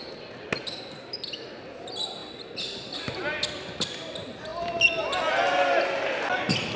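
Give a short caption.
Basketball bouncing on a hardwood gym court, with sharp knocks throughout, under shouting voices of players and spectators echoing in the gym. Several louder calls stand out.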